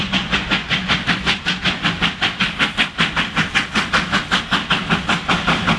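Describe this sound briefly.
Two R class Hudson steam locomotives, R711 and R761, working hard past the line at speed with a fast, even beat of exhaust.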